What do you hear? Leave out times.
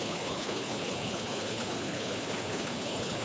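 Steady rush of river water pouring over a low rock cascade, even and unbroken.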